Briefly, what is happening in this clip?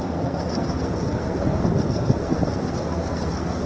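Southerly 95 sailing yacht's inboard diesel engine running steadily while motoring under way, with a rapid high-pitched pulsing chirr over it throughout.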